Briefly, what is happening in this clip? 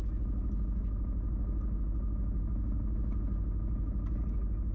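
Four-seater UTV engine running steadily under way.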